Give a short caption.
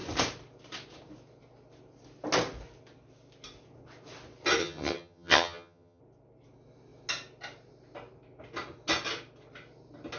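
Chicken plucker parts being handled and fitted during assembly by hand.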